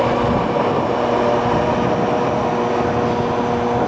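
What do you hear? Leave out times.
Osaka Metro 21 series subway train with IGBT-VVVF inverter control pulling away from the platform.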